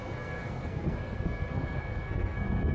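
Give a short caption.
Metra commuter train passing close by at a grade crossing.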